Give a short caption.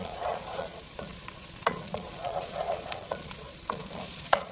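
Chopped onion, garlic and cumin frying in olive oil in a nonstick pan: a steady sizzle while a wooden spatula stirs and scrapes, with frequent irregular sharp taps of the spatula against the pan. The spices are being fried until fragrant.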